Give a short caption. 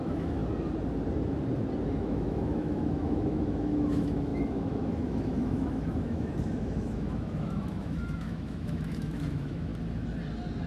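Interior of a moving city bus.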